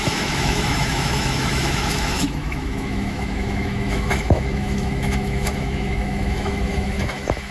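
Hotpoint front-loading washing machine running a wash, its drum turning with a steady low motor hum and rumble. Two sharp knocks, about halfway through and near the end, as the wet load tumbles in the drum.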